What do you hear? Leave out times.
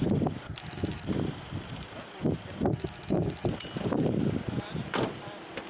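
Wind on a handheld camera's microphone.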